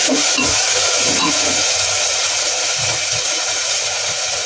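Chopped onions sizzling in hot oil in an aluminium pressure cooker, with a metal spoon scraping and stirring them for the first second or so before the stirring stops and only the steady sizzle remains.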